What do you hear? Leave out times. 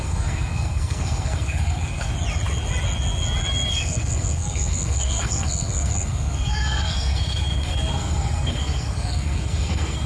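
Rural outdoor ambience: birds calling and chirping on and off over a steady low rumble.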